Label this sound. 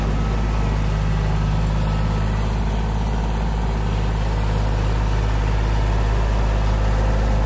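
tractor engine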